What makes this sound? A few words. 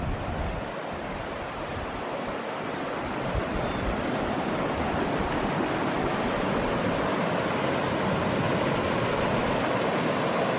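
stream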